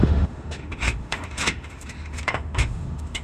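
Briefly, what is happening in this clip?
Car running, heard from inside the cabin.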